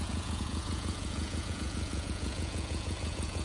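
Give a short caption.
1941 BMW R12's side-valve flat-twin engine idling with an even, rapid beat.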